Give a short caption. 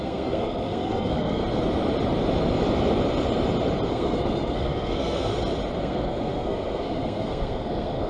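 Ocean surf breaking and washing over rock ledges.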